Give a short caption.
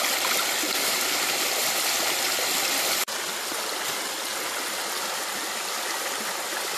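Stream water running steadily, a continuous babble of flowing water, with a couple of brief faint knocks.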